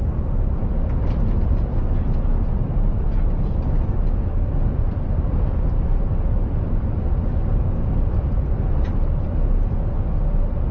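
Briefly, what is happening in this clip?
Mercedes-Benz Actros truck cruising at a steady motorway speed, heard from inside the cab: a constant engine drone mixed with tyre and road noise, with a faint steady hum.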